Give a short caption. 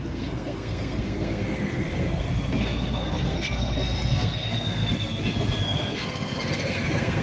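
Preserved Class 14 diesel-hydraulic and Clayton Class 17 diesel locomotives running coupled past at low speed, their engines growing louder as they approach.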